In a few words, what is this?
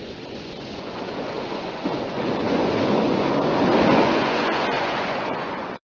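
waves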